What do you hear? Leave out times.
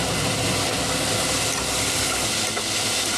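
Metal spatula stirring and scraping soaked chana dal around the base of a pressure cooker, with scattered clicks against the metal. The lentils sizzle in hot oil, a steady hiss under the scraping.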